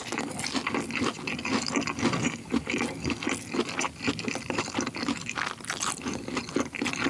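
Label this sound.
chewing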